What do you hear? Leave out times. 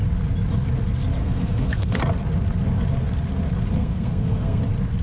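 Steady low rumble of wind buffeting the microphone and tyres rolling on the road while riding a road bike.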